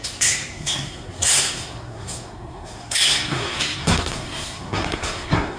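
A jump rope being handled while a knot is tied in its cord to shorten it: soft rustles of the cord with a scatter of light clicks and taps from the handles.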